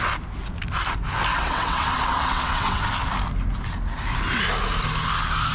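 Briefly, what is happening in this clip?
Steel hand groover scraping through the surface of a fresh concrete slab as it is pushed along to cut a control joint. It makes a steady, gritty scrape with a few brief breaks.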